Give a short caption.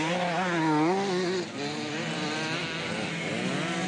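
Several classic motocross bikes racing, their engines revving up and down and overlapping as they go round the dirt track.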